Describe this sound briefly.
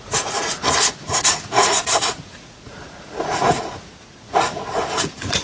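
Felt-tip marker pen scratching across paper in short strokes as letters are written.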